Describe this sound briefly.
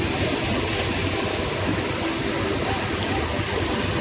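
Steady rush of water from a small garden waterfall and rocky stream.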